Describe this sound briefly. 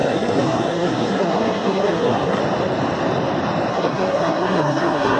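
Steady rush of a mountain river's water running over rocks and boulders.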